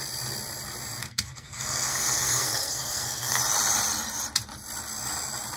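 The motor and gear train of a PlayArt HO-scale model locomotive chassis, shell off, running noisily along the track; the owner puts the noise down to dry gears with a lot of slop. It dips briefly about one and a half seconds in, gives a sharp click about four and a half seconds in, and stops near the end.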